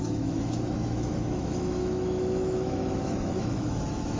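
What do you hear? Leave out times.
A moving Stagecoach Manchester bus, fleet number 27624, heard from inside the passenger saloon. Its diesel engine runs steadily under load.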